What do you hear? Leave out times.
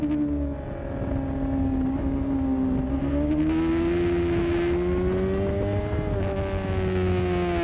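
Motorcycle engine heard onboard at racing speed with wind rush.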